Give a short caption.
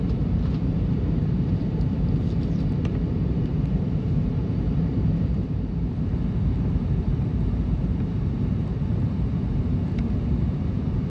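Steady cabin noise inside an Airbus A320 in flight: a low roar of jet engines and rushing air, heard from a seat beside the wing.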